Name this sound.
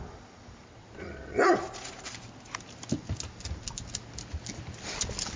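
dog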